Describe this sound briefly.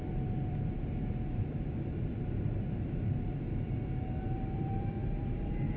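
Cabin noise inside an Airbus A350 climbing after takeoff: a steady roar of airflow and its Rolls-Royce Trent XWB engines.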